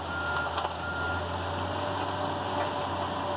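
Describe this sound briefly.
Backup alarm beeping at a steady, even pace on heavy earthmoving machinery, over the steady low running of diesel engines on bulldozers, an excavator and dump trucks.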